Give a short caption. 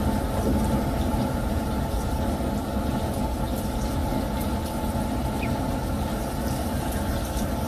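A steady low mechanical drone, like a motor or engine running, that does not change.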